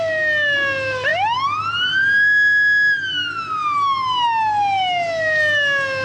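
Police siren wailing: the pitch falls, climbs steeply about a second in, holds high briefly, then slides slowly down before cutting off suddenly near the end.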